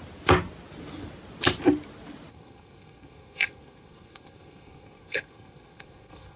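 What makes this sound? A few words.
slime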